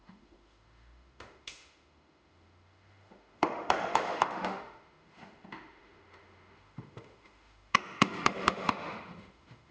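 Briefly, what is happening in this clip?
Screwdriver chipping and scraping hard, inflexible factory sealant out of the gap between the body and a front strut top mount.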